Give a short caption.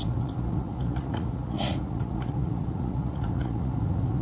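Steady low hum in a pickup truck's cab, with a few faint ticks scattered through it.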